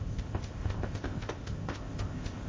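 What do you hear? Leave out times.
Train hauled by GWR 4500-class 2-6-2 tank engine 4566 running at speed, heard from an open carriage window: steady running noise with wheels clicking over the rail joints.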